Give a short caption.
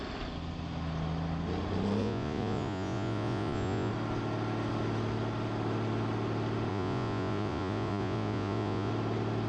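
Cat 140H motor grader's diesel engine running steadily under load.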